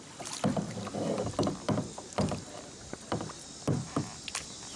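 Double-bladed kayak paddle dipping into the water in uneven alternating strokes, each one a short splash, roughly one or two a second.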